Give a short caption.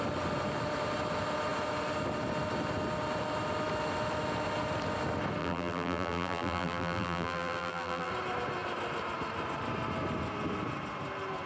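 Sur-Ron electric dirt bike's motor and drivetrain whining while riding, the whine's pitch following road speed.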